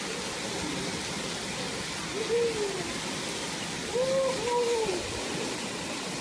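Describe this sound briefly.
Steady rush of water pouring and splashing from a children's water-play structure into a shallow splash pool.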